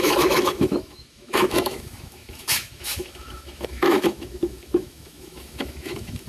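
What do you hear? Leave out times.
Hand pruning saw cutting through a split bamboo strip on a wooden bench, in fast back-and-forth strokes.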